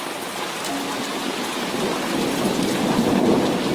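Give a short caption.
Heavy rain pouring down onto standing water and vegetation.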